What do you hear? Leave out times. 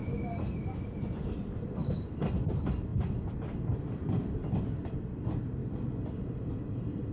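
Passenger train coach running, heard from its open doorway: a steady rumble of wheels on rail.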